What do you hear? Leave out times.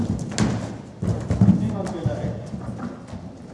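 Hoofbeats of a loose horse on the sand footing of an indoor arena, coming as dull thuds in groups as it passes.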